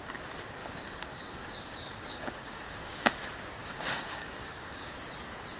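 Woodland ambience: a steady high-pitched insect drone under a bird calling runs of quick falling notes. A single sharp click about three seconds in, followed by a short rustle in the pine needles.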